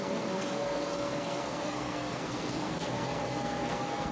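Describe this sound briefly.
Steady mechanical hum holding two high steady tones, with a few light clinks of spoons and forks on plates.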